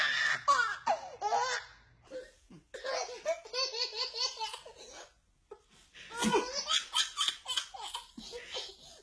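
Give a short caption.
Babies laughing: several babies in turn break into fits of belly laughs and giggles, with brief pauses between the fits.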